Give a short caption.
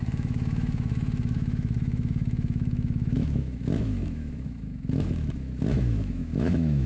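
BMW R 1250 GS boxer-twin engine breathing through an Akrapovic slip-on silencer, idling steadily.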